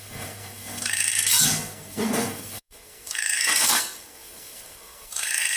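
Drongo calling: about four loud calls in a row, roughly a second apart, each a rough, many-toned note strongest in the upper-middle range. The track drops out for an instant just before the third call.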